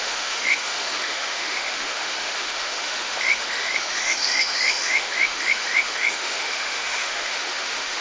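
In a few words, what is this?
frog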